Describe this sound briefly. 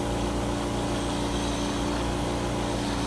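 Bench grinder motor running steadily while a brass doorknob is pressed against its spinning wire wheel, the wheel scrubbing the metal.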